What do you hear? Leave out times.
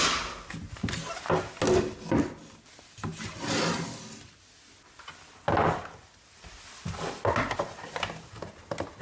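Hollow moulded plastic parts of a Little Tikes giraffe scooter knocking and scraping against each other and the tabletop as they are fitted together, a wheel pushed onto its axle arm and the seat set onto the frame. The thunks come irregularly, in clusters, with short pauses between.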